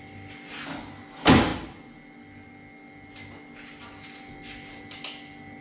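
A single heavy thump about one and a half seconds in, as the catch is set down to be weighed, then a few light clicks over a steady electrical hum.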